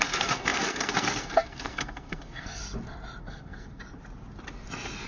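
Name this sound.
eating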